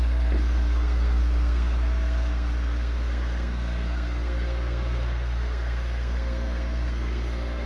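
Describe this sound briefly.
Square-scrub orbital floor machine running steadily on hardwood: the electric motor hums while the pad screens the old finish before the floor is recoated.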